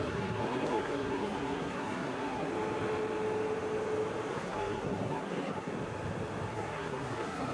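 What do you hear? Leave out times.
Train of historic passenger coaches rolling slowly past behind a DR class 243 electric locomotive, the wheels clattering on the rails.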